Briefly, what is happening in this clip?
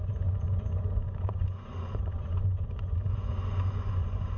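Steady low hum of a small vehicle's motor while it is ridden slowly, with a few light knocks.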